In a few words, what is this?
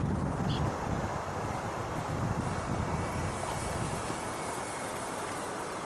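ambience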